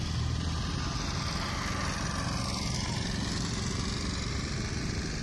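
A motor vehicle's engine running, with a steady low hum.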